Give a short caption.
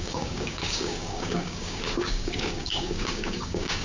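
Close-miked eating sounds: fresh strawberries being bitten and chewed, wet and juicy, mixed with sips and swallows of juice from a glass.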